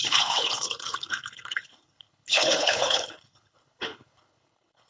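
Water poured from a steel cup into a pressure cooker over soaked basmati rice and green peas, in two pours, the first about two seconds long and the second shorter, with a short gap between them.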